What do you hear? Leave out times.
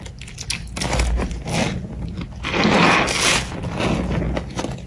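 Hands squeezing and crushing a water-soaked bar of soap in a basin of lathery water.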